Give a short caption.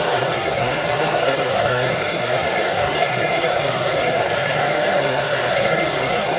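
Small 300-watt hot air gun running steadily, its fan blowing with an even whir while it shrinks heat-shrink tubing over a wire joint.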